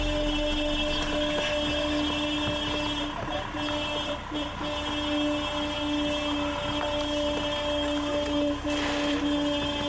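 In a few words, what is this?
car horn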